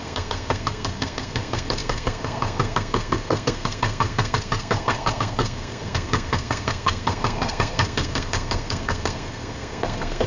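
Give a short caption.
Paintbrush dabbed again and again against heavy watercolour paper, stippling in foliage.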